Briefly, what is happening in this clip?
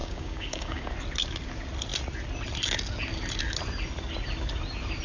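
Small birds chirping intermittently in the background.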